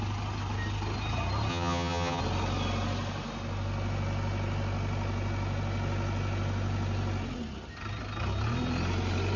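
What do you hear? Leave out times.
JCB 3DX backhoe loader's diesel engine, heard from the cab, running and revving up repeatedly as the loader drives and raises its loaded front bucket.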